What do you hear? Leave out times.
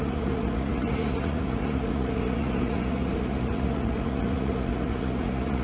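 A steady machine hum with several constant tones runs throughout.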